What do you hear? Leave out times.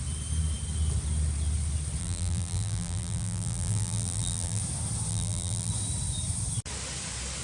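Vehicle engine running steadily, a low hum under a constant hiss.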